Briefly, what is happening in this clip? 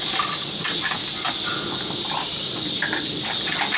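Shots from an M16-lookalike rifle.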